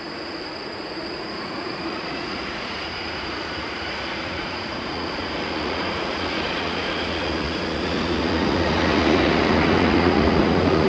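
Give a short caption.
Boeing 747-400F's four turbofan engines running at low thrust with a steady whine.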